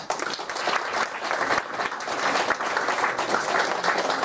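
Audience applauding: many people clapping at once, starting suddenly and keeping up at a steady level.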